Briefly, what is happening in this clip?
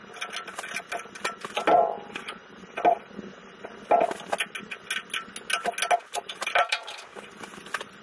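Irregular clicks and light metallic knocks from hand adjustments on a metal lathe while it is set up for a taper cut, over a faint steady hum.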